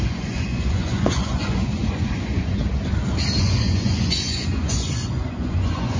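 Coal gondola cars of a freight train rolling past with a steady low rumble of steel wheels on rail, broken a few times by short bursts of high hiss.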